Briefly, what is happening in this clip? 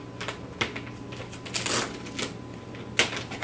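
A plastic cat-treat pouch crinkling with sharp little crackles as its tear strip is pulled off and the bag opened.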